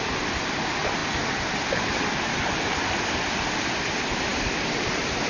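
Surf washing up over the sand at the water's edge, a steady even rush of water with no let-up.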